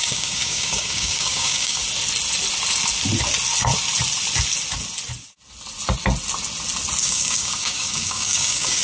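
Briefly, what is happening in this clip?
Cleaver chopping bird's-eye chillies on a wooden chopping block in irregular knocks, over a steady sizzling hiss from tilapia grilling on oil.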